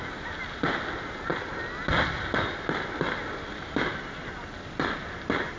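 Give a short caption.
Fireworks exploding.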